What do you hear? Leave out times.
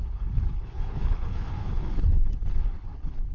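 Four-wheel-drive utes driving hard up a steep soft-sand dune: engines working under load and tyres churning and spraying sand, under heavy low wind rumble on the microphone.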